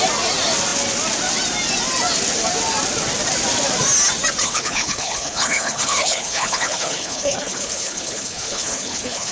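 Chatter from a crowd of voices at the poolside, with pool water splashing as hands reach in among floating rubber ducks; a louder splash and a run of quick splashy slaps come about three and a half to five and a half seconds in.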